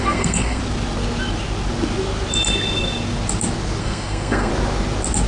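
Computer mouse clicking: about four short, faint clicks a second or so apart, over a low room hum.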